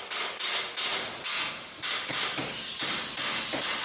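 Hammer blows on metal in a regular series, about three strikes a second, each with a short ring after it.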